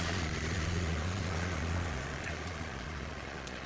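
Small motorcycle engine of a sidecar street-vendor cart running steadily and fading as it moves off down the street.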